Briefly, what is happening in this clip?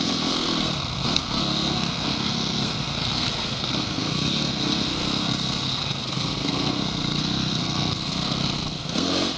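Honda CRF250X enduro bike's single-cylinder four-stroke engine heard on board, running under throttle over rough ground.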